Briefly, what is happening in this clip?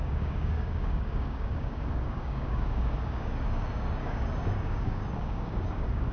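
Steady low rumble of wind and road noise from a bicycle ride along city streets, mixed with passing car traffic.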